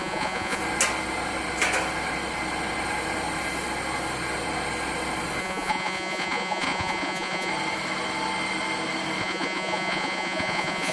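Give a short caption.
Electric dough mixer running steadily, its motor humming as the arm works flour and water into dough in the steel bowl.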